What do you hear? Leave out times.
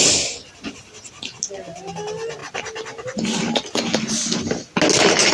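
Colored pencil scratching across a coloring-book page.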